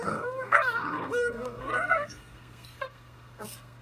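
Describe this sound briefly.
Two Italian Greyhounds singing to each other: wavering, whining howls that rise and fall in pitch. They come in three bouts.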